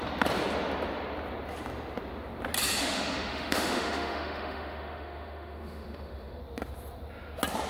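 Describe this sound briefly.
Badminton rackets smacking a shuttlecock during a rally.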